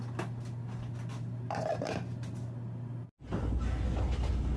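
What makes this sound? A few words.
simmering pan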